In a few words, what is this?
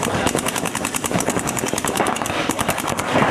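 paintball marker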